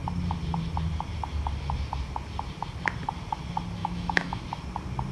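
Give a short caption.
Salt-water-soaked Fisher-Price talking puppy toy malfunctioning.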